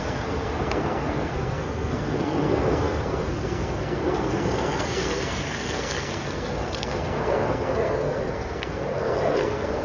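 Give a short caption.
Wind rushing over the microphone, a steady noise that swells and eases in gusts.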